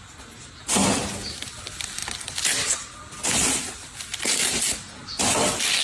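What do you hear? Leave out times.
Ripe watermelon being broken open and torn apart by hand.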